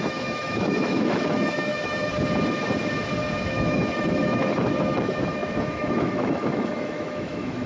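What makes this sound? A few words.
passenger train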